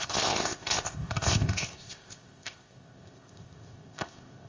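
Foil Pokémon booster pack wrapper crinkling and tearing as it is ripped open by hand, for about two seconds. After that it goes quiet, apart from a couple of faint clicks as the cards are handled.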